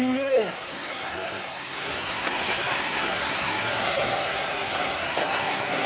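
A man's voice holds a long drawn-out syllable at the start and breaks off. It gives way to a steady rushing background noise with faint distant voices and shouts.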